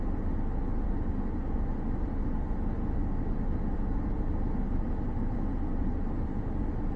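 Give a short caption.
Steady road and engine noise from inside a moving car's cabin.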